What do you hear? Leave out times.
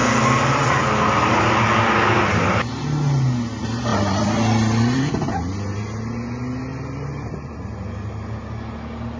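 Nissan Navara D40 pickup's diesel engine revving hard at a drag-race launch, its pitch rising and falling.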